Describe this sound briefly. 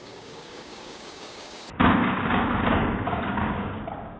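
A small LEGO train running quietly along plastic track.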